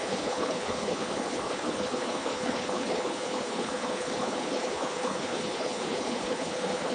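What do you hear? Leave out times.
TIG welding arc burning steadily: an even hiss with a steady mid-pitched hum running under it.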